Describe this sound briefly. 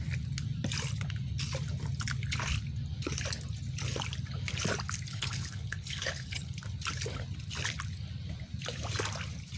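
Feet wading through shallow muddy water.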